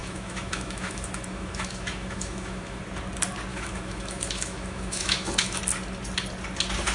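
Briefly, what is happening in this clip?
Rose-ringed (Indian ringneck) parakeet biting and chewing a piece of food held in its foot: small, irregular crunchy clicks of the beak in scattered clusters with quiet gaps between, over a steady low hum.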